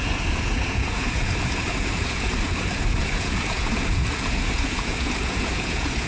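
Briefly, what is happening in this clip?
Small waterfall: water running over steps in a steady rush.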